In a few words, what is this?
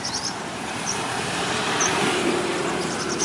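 birds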